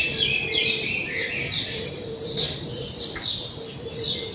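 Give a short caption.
Many small birds chirping at once in a morning chorus: a dense, unbroken run of short, quick, high notes overlapping one another.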